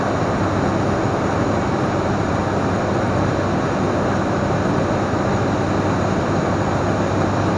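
Steady drone of the ATR 42-500's twin Pratt & Whitney PW127 turboprop engines and propellers, heard inside the cockpit as an even rushing noise with a low hum underneath.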